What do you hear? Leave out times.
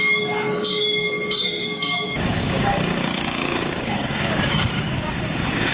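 Background chatter of people amid general ambient noise.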